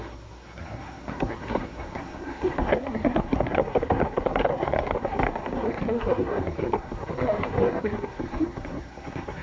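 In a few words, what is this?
horse hooves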